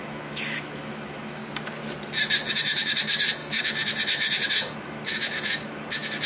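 Aerosol contact cleaner hissing from its nozzle as it is sprayed into the tape deck's control potentiometers: one short burst about half a second in, then four longer bursts starting about two seconds in.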